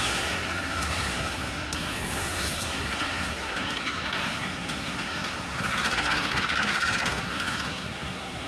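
CC 201 diesel-electric locomotive rolling slowly over curved track, with a steady low rumble. About six seconds in, a louder, higher-pitched hiss swells for under two seconds and then fades.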